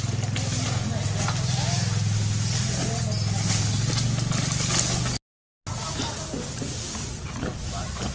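Outdoor background of people's voices talking at a distance over a steady low hum. The sound drops out completely for about half a second about two-thirds of the way through.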